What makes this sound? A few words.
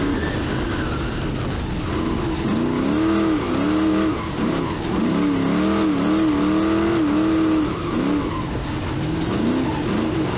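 race car engine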